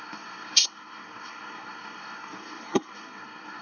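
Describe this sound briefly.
Steady room hum with a few sharp knocks and clatters.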